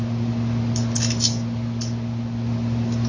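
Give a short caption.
Steel cam-cap bolts clinking as they are dropped and set into the camshaft bearing caps of a Ford 5.4L cylinder head.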